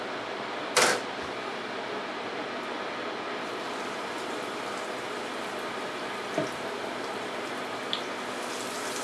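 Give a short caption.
Breaded veal cutlets sizzling in hot vegetable oil in a frying pan as they are laid in one after another.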